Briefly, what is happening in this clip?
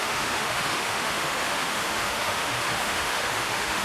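Steady rain on the fabric roof of a canopy tent: an even, unbroken hiss.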